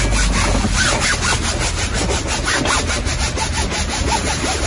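Rhythmic rasping, rubbing strokes, about five a second, over a low rumble.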